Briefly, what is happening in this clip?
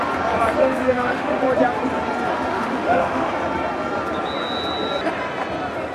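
Many people talking at once: overlapping chatter of a crowd around the pitch, with no single voice standing out.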